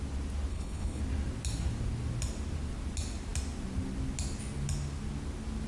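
About six faint, sharp clicks at irregular intervals from a computer mouse and keyboard being worked, over a low steady hum.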